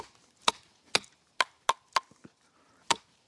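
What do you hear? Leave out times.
Wooden baton striking the blade of a thin 2.5 mm carbon-steel bushcraft knife.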